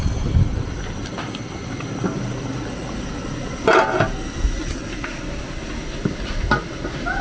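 An aluminium lid is set down on a large aluminium cooking pot about four seconds in: a single loud metallic clang that rings briefly. A few lighter knocks and clicks come before and after it.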